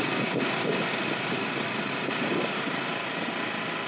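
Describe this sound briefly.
Motorcycle engine running while the bike rides along a city street.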